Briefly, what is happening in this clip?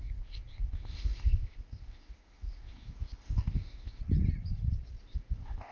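A mother dog and her puppies moving, nursing and scuffling on grass, with a few faint puppy squeaks, over an uneven low rumble that swells and fades.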